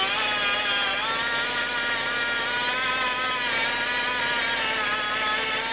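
Handheld rotary buffer grinding the inside of a motorcycle tyre around a nail puncture, cleaning the rubber for a patch. The tool runs with a steady whine that rises and dips in pitch as it is pressed against the rubber.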